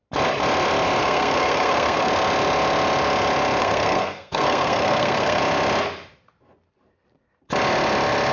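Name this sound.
impact wrench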